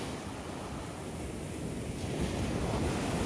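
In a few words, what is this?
ocean waves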